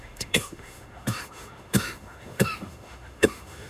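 A man coughing, about five short coughs spaced over the few seconds, while smoking a blunt in a smoke-filled enclosed space.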